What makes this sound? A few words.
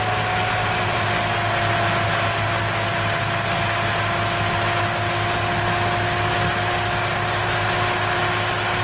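forestry mulcher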